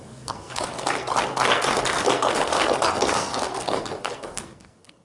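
Audience applauding: many overlapping hand claps that build up about half a second in and fade out about five seconds in.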